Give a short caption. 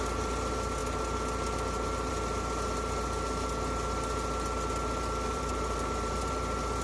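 Jet fuel truck's engine running at a steady speed with its fuel pump engaged, giving a constant hum and a steady high whine.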